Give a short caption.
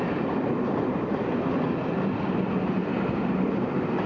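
Steam-hauled passenger coaches rolling past at low speed over station pointwork, steady wheel and rail noise with repeated clicking as the wheels cross joints and points.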